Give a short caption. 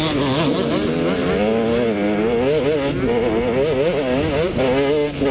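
Motocross bike engine heard from the onboard camera.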